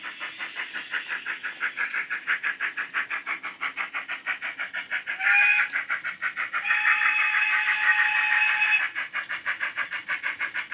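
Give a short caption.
DCC sound decoder running a GWR 42XX/52XX 2-8-0 tank engine steam sound file through a small tablet speaker in the model: rapid, even exhaust chuffs throughout.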